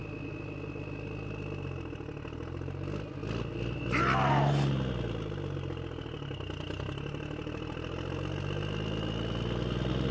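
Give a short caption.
Engine sound of a tractor running.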